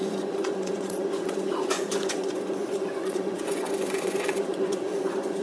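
Wire-brush scrubbing and penetrating-oil spraying on rusty suspension-arm bolts: irregular bursts of scratchy noise, heaviest about one and a half seconds in and again past the middle, over a steady low hum.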